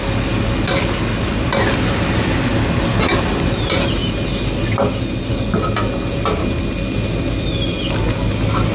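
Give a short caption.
Pork and tomato wedges sizzling in a hot wok.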